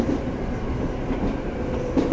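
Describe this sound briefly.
Tobu 9000 series electric commuter train running, heard on board as it slows. Its motor and gear whine glides steadily down in pitch while the running noise fades. The wheels clack over rail joints a few times.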